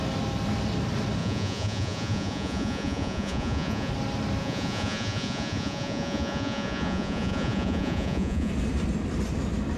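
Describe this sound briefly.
Union Pacific freight train rolling through a grade crossing.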